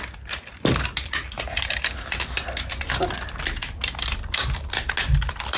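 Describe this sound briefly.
Small plastic Tobot mini transforming toys being twisted and snapped between car and robot form by hand: a rapid, irregular run of small plastic clicks and snaps.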